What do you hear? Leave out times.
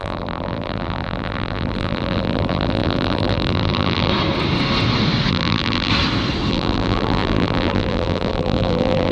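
Jet airliner engines passing close.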